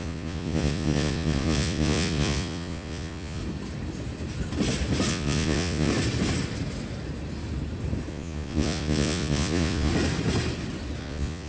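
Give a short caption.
Freight train of covered hopper cars and tank cars rolling past, its wheels clacking and rumbling on the rails.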